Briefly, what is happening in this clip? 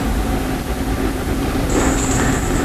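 A dense metal spring, jerked from both ends, slides and rattles on a hard tiled floor.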